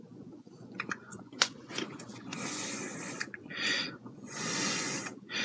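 A person breathing softly close to the microphone, about four breaths in a row, after a few small mouth clicks about half a second in.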